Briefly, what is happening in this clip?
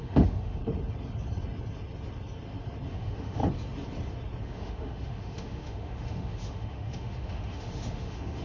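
Passenger train running along the track, heard from inside the carriage.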